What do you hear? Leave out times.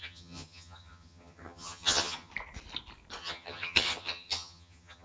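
A man biting and chewing mouthfuls of rotisserie chicken, pulling the meat off with his teeth: irregular soft clicks, smacks and crunches, picked up close by a clip-on microphone.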